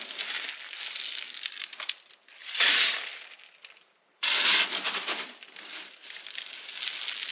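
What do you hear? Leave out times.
A metal shovel scooping gravel from a wheelbarrow and tipping it over a perforated drain pipe, backfilling a French drain: gravel scraping and rattling, one scoop after another.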